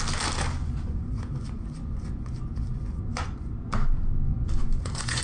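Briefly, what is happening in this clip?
Wrapper of an Upper Deck hockey card pack crinkling and tearing as it is opened, with the cards rustling as they are handled.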